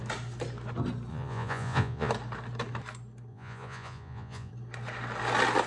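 Dry penne pasta rattling out of its cardboard box into a stainless steel measuring cup: scattered clicks and clatter of the box and pieces, then a denser rush of penne pouring into the metal cup near the end.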